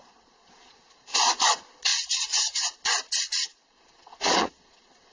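Compressed-air blow gun fired in short hissing bursts, blowing brake dust off a drum-brake backing plate and hub: one burst, then a rapid run of about eight short bursts, a single burst, and more starting near the end.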